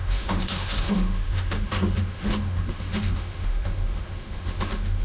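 Irregular sharp knocks and clicks from hard objects being handled, over a steady low hum.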